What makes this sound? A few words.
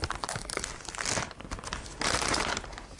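plastic bag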